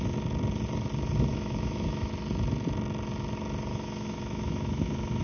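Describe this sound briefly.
Electric pressure washer running with a steady motor hum.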